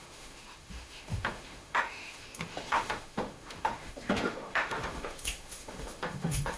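A dog's collar tags jingling as the dog moves, among scattered soft knocks and thumps, with the jingling strongest near the end.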